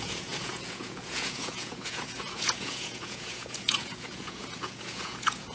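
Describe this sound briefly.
A man chewing a mouthful of Wendy's Triple Baconator bacon cheeseburger close to the microphone: quiet, irregular wet smacks and small crunchy clicks.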